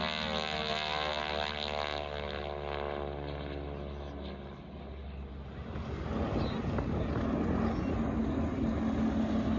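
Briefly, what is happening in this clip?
Radial-engine propeller drone of North American T-6 Texan trainers: first a single plane climbing away, its pitch sliding slowly down as it passes.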